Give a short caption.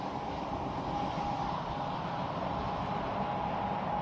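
Peterbilt semi truck pulling a tanker trailer passes on the highway: a steady, loud rumble of diesel engine and tyres on the road.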